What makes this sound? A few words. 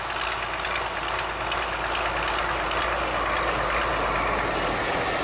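tractor engine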